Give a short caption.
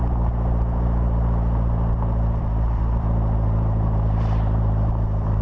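Vauxhall Corsa VXR's 1.6 turbo four-cylinder heard close to the tailpipe through a 3-inch Cobra decat, non-resonated exhaust while driving.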